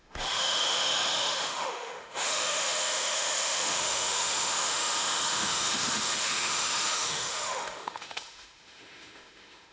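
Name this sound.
chainsaw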